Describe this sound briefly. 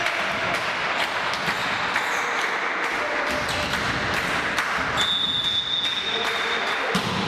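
Volleyball play in a large sports hall: the ball is struck and lands with irregular thuds and taps that echo off the walls and high roof.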